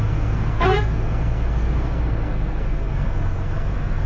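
Ashok Leyland sleeper coach's engine running at speed, a steady low drone with road noise as heard inside the driver's cabin. A brief sharp tone cuts in about a second in.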